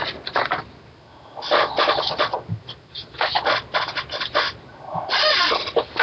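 Paper rustling and sliding as sheets are handled, in four short spells with quiet gaps between.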